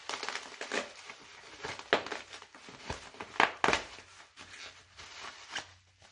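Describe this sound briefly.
Plastic bubble wrap crinkling and crackling as it is pulled apart by hand to unwrap a packed part.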